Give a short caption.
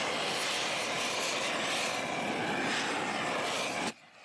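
Gas torch heating torch-on bitumen felt.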